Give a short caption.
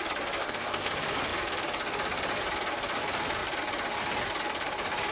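1961 Ebro B45 truck engine running steadily with the hood open.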